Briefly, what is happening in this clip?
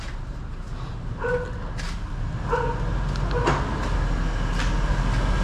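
Footsteps and handling knocks on a concrete walkway.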